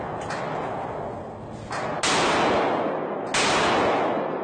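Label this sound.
handgun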